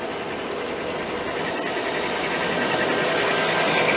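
Large-scale model train running close by: the motor-and-gear hum of two battery-powered Aristo-Craft Dash 9 model diesels, then steel-wheeled coal hoppers rolling on the rails, growing steadily louder.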